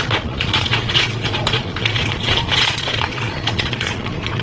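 Small plastic granola packet crinkling as it is opened and tipped, with dry granola falling into a plastic acai bowl cup: a run of irregular crackles and clicks.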